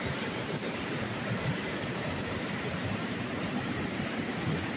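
Fast mountain river rushing over rocks in white-water rapids: a steady, unbroken rush of water.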